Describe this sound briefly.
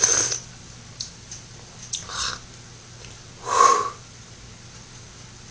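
A person sipping a drink from a mug: three short slurping sips, the last the loudest.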